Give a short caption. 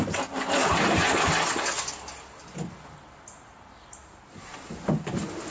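Briggs & Stratton 11 HP single-cylinder engine on a generator being pull-started.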